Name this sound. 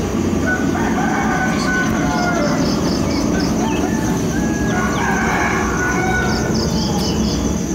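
rooster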